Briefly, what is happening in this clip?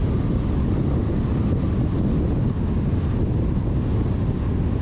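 Steady rumble of wind and road noise from a moving car.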